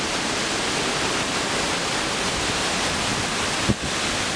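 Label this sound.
waterfall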